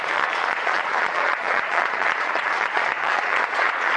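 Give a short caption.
Audience of students applauding steadily, many hands clapping at once.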